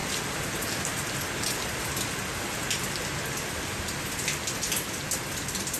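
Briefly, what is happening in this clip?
Steady rainfall: a dense hiss with frequent sharp ticks of single drops hitting close by.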